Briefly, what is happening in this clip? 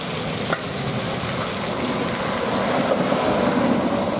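Diesel buses running and pulling through a wet bus station, over a steady hiss of rain and tyres on the wet road.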